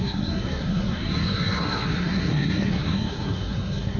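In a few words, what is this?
ambient hum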